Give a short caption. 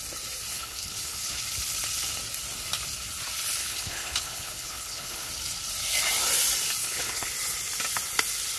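Pork frying in a pot set in a wood campfire, sizzling steadily with the fire crackling in short sharp pops.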